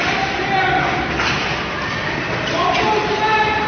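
Unintelligible calls and shouts of youth hockey players echoing around an indoor ice rink, with a couple of sharp knocks from sticks and pucks on the ice.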